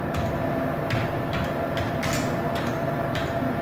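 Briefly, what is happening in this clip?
Computer keyboard keys clicking faintly and irregularly as a short phrase is typed, over a low steady hum.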